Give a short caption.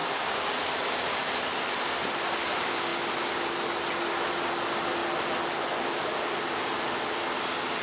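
Steady loud rush of a riverboat's churning wake, with the constant hum of the boat's engine underneath.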